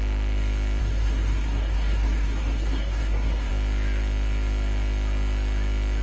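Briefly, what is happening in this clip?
Steady low electrical mains hum with a stack of higher overtones, unchanging throughout.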